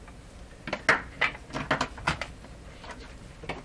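Steel radio chassis being turned over and set down on a workbench: a quick run of sharp knocks and clicks about a second in, then two more near the end.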